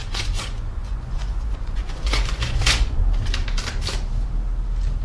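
Paper rustling in short bursts as a small envelope is opened by hand and a card is pulled out of it.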